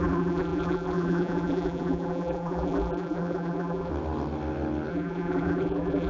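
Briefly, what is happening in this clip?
Several speedway motorcycles racing together on a dirt track, their engines running hard with the pitch rising and falling again and again as the riders open and close the throttle through the laps.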